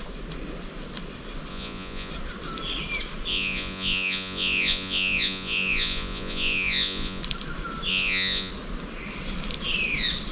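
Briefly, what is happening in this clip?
A bird calling.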